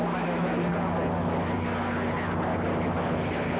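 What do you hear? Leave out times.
CB radio receiver audio: distant stations' voices coming in garbled and overlapping under a noisy band.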